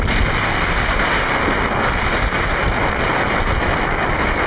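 Steady wind rushing and buffeting over the camera's microphone while snowboarding downhill, mixed with the hiss of the board sliding over wet, sleety snow.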